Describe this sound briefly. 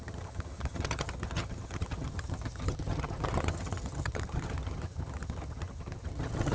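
Motorcycle being ridden, its engine running steadily under loud wind rushing over the helmet-mounted microphone.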